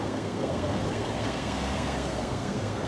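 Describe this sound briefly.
Steam launch under way: a steady rush of water along the hull with a low, even hum underneath.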